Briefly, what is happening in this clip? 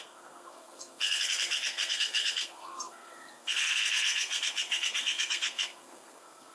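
Eurasian magpie chattering.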